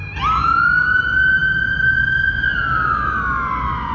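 Emergency vehicle siren wailing: the tone sweeps up quickly about half a second in, holds high for about two seconds, then slowly falls.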